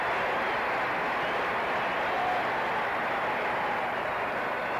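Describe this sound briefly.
Large arena crowd applauding and cheering in a steady, unbroken wash of noise, heard through a dull 1940s fight-film soundtrack.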